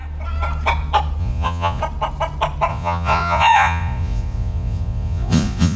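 Hens clucking in a quick run of short calls, with one much louder squawk about three and a half seconds in. A few sharp knocks follow near the end.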